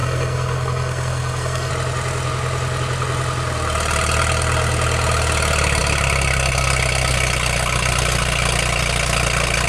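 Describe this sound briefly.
Diesel engine of a Cat D4C crawler bulldozer running as it pushes dirt.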